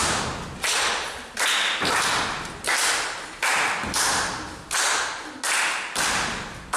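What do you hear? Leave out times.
A group of children doing body percussion.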